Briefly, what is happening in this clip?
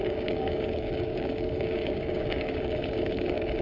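Bicycle rolling steadily along a trail behind a pulling dog team: continuous tyre and ride noise with a steady hum underneath.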